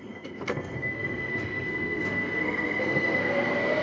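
Electric passenger train running over a low rumble, with a steady high-pitched whine and a second whine that rises slowly in pitch and grows louder from about halfway through. A sharp click comes about half a second in.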